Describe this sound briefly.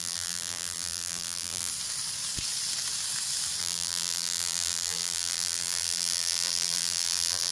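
Food sizzling steadily in hot fat as it cooks.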